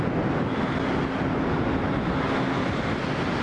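Motorcycle riding at freeway speed: steady wind rush over the helmet camera's microphone with the engine's even drone underneath.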